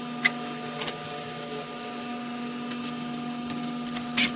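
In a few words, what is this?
electric screwdriver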